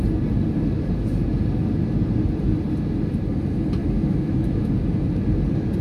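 Steady low rumble of an airliner's cabin noise, engine and airflow noise heard from inside the passenger cabin in flight.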